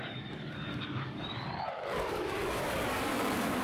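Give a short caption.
USAF F-35A's single afterburning turbofan passing in afterburner.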